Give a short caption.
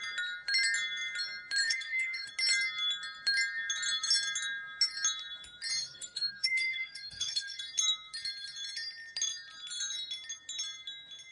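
Wind chimes ringing, many high tones struck irregularly and overlapping in a continuous jangle.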